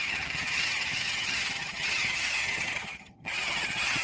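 Corded electric saw cutting through PVC conduit, its motor pitch wavering under load. It stops briefly about three seconds in, then runs again.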